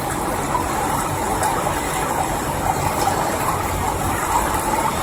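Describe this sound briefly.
Running water trickling steadily, an even, unbroken noise.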